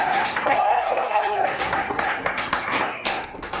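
Studio audience applauding, with a few voices calling out over the clapping. The applause thins out near the end.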